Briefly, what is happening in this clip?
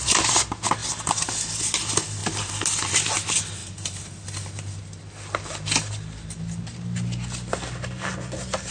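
Pages of a thick handmade paper junk journal being turned and handled: faint, scattered rustles and flicks of paper and card, with a soft low hum underneath.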